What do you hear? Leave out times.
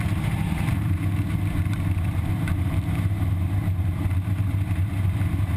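A 1991 Mazda Miata's 1.6-litre four-cylinder engine with its stock exhaust, running continuously as the car is driven at speed on a race track, heard from inside the cabin along with road and wind noise.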